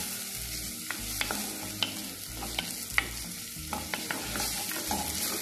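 Chopped onions sizzling in oil in a clay pot, stirred with a wooden spoon: a steady high sizzle with scattered sharp clicks of the spoon against the pot. The onions are softening and turning translucent.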